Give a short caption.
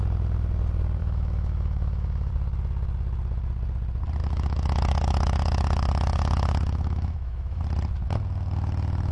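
Harley-Davidson Street Glide Special's Milwaukee-Eight V-twin through an aftermarket Rinehart exhaust, pulling away and accelerating through three quick upshifts, the note dipping briefly at each shift.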